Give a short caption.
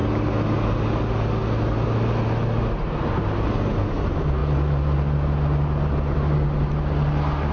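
Car engine and road noise heard from inside the cabin while driving: a steady low hum over tyre and road rumble.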